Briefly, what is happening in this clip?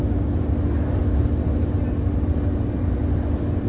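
Volvo B7TL double-decker bus heard from on board, its Volvo D7C straight-six diesel and cooling fans running: a steady low rumble with a steady hum over it, neither rising nor falling.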